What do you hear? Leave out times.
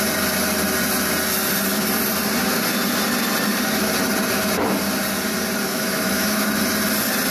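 Ton Öz 120 meat and bone band saw running steadily, its blade cutting through bone-in meat as pieces are pushed through.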